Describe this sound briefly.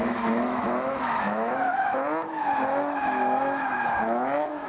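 Nissan 350Z drift car's engine revving hard, its pitch swinging up and down over and over as the car is held in a drift. Under it, the tyres skid and squeal on the asphalt.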